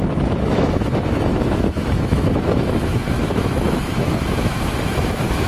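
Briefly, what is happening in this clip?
Farm tractor engines running steadily under load as they pull tillage implements through the soil.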